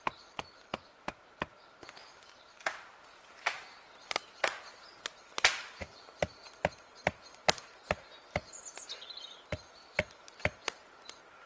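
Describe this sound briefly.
Axe chopping firewood on a wooden block: a long run of sharp wooden knocks at an irregular pace.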